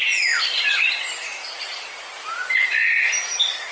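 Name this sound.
bird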